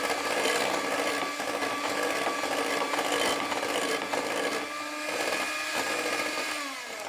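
Electric hand mixer running steadily, its beaters churning butter and agave syrup in a glass bowl to cream them. Near the end it is switched off and its whine falls as the motor spins down.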